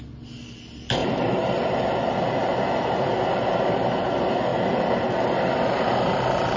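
A handheld butane blowtorch lit with one sharp click about half a second in, then its flame burning steadily with an even rushing noise.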